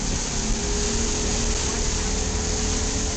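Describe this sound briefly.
Loud wind buffeting the microphone over the steady hum of a motorboat's engine.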